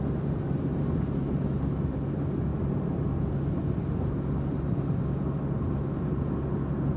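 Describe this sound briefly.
Car driving at speed on a wet road, heard from inside the cabin.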